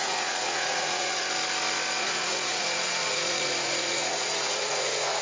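Electric jigsaw running steadily, its blade cutting a hole through a cooler lid.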